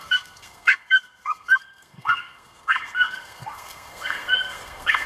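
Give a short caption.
Small dog barking in a rapid string of short, high-pitched yips, some falling in pitch.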